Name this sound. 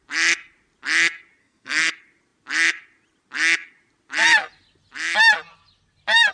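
duck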